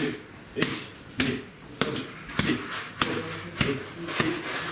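Boxing gloves striking hand-held focus mitts in a steady series of punches, about ten sharp smacks, nearly two a second.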